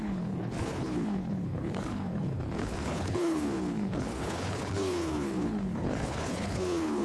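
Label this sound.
motorcycle engine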